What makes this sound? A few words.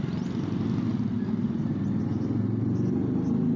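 engine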